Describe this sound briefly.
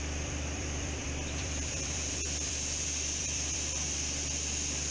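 WP-class steam locomotive No. 7200 easing up to a coach for coupling, giving a steady low hum and a hiss of steam.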